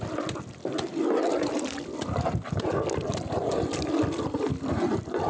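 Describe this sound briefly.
Thick curry gravy sloshing and squelching as a basket of tiny river fish is tipped into a large pot and stirred in with a wooden spoon, with many small clicks and knocks of the spoon against the pot.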